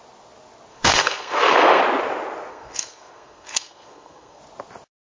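A single shot from a 12-gauge pump shotgun firing a one-ounce rifled slug: a sharp, loud report about a second in, followed by its echo rolling away and fading over about two seconds. Then come two sharp clacks a bit under a second apart from the pump action being worked, and a couple of small ticks.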